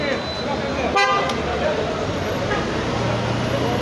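A vehicle horn gives one short toot about a second in, over street traffic and the chatter of a crowd.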